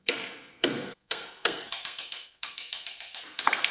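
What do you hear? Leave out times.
Hammer blows on steel as a transverse control arm is knocked loose from a Mercedes W123's front suspension: about twenty sharp, ringing metallic strikes.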